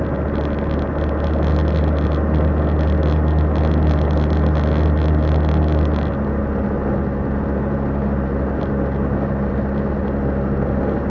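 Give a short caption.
Ekolot Elf's landing roll on a grass strip, heard from inside the cockpit: the rumble of the wheel on the grass and airflow noise.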